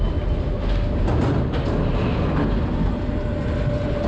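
Métro station din: a steady low rumble of rail traffic with a constant hum, a short high beep near the start and again at the end, and a brief knock about a second in.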